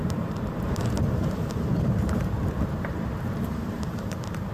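Low, uneven rumble of wind buffeting the microphone on an open shoreline, with scattered faint ticks.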